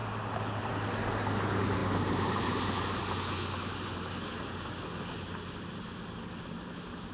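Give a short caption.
A vehicle passing on a wet road.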